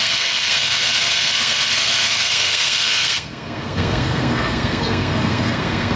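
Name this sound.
A/C recovery machine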